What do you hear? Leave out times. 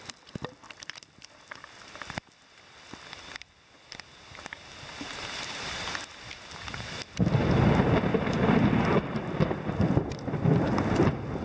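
Heavy rain pouring down in surges.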